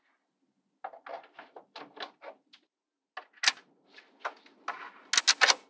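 Small magnetic balls clicking together as magnetic-ball pieces are snapped onto a model: a run of light, quick clicks, then a few sharper, louder clacks near the end.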